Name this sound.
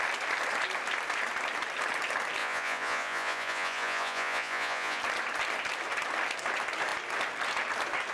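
audience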